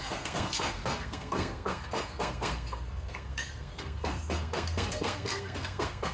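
Metal skimmer scraping and clinking against a large pilaf cauldron as rice is scooped onto a plate: a run of short knocks and scrapes, a few each second.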